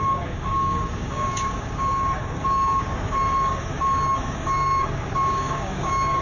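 Tow truck's reversing alarm beeping steadily, about three single-tone beeps every two seconds, over the truck's running engine.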